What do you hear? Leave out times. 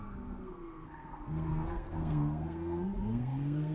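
Car engine pulling hard under acceleration, heard from inside the cabin.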